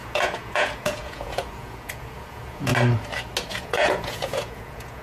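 Metal spoon scraping and tapping inside a mayonnaise jar to get out the last of it: a scatter of short, irregular clicks and knocks.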